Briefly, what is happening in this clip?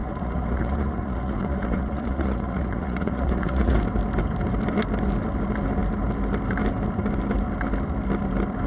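Steady low rumble of wind and tyre noise picked up by a camera on a moving bicycle on wet asphalt.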